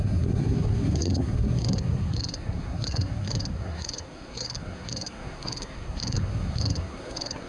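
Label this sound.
insect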